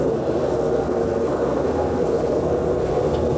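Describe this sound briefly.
Steady drone of a purse seiner's diesel engines and hydraulic deck machinery running at a constant pitch and level.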